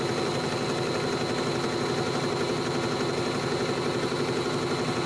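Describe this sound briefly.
Janome My Style 20 electric sewing machine running at a steady speed, its needle stitching in a rapid, even rhythm with a steady high motor whine. It is sewing a scallop decorative stitch.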